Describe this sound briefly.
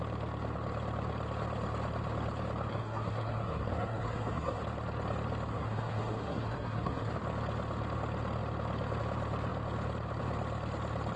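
Old farm tractor engine running steadily, with a dense mechanical clatter.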